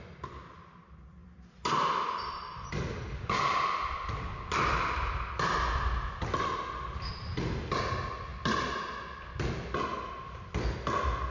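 A pickleball rally: paddles striking a plastic ball back and forth, a sharp pock about every half-second to second, each ringing out in the echo of a large hall. The exchange starts in earnest about one and a half seconds in.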